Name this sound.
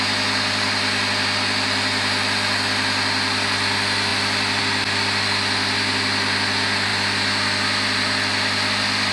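sawmill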